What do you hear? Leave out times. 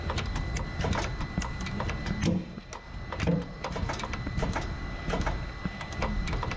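Automated packaging machine running: a steady mechanical hum with frequent sharp clicks and knocks from its moving parts, and a faint steady high whine.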